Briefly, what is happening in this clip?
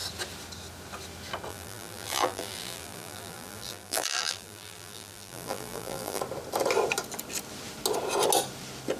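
Handling noises from taking apart a 3D printer's lower post bracket: light clicks, taps and rubbing of hard plastic and metal parts and a hex key.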